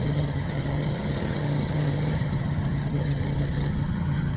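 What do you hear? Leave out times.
Honda CRF450RL dual-sport motorcycle's single-cylinder four-stroke engine running under way at a steady cruising pace, its revs rising and easing with the throttle.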